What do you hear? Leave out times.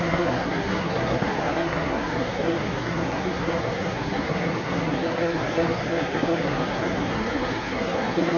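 Steady low hum with a few held tones underneath a constant hiss: the background drone of an indoor bee wintering room.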